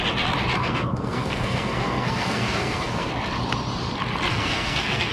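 Steady wind buffeting the microphone over small waves lapping on open bay water.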